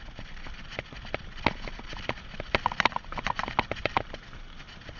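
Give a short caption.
Mountain bike rattling and clattering as it rolls fast over a loose gravel track and onto rocky singletrack, with tyres crunching on stones. There are several louder stretches of dense clatter over rough ground.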